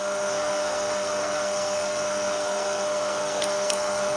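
Steady electrical hum, one constant tone over a soft hiss, with a couple of faint ticks near the end.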